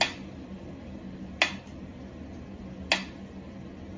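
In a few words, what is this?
metronome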